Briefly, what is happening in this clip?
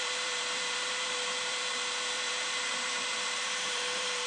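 Makita compact router spindle on a MillRight Carve King 2 CNC, running at full speed with a steady high whine.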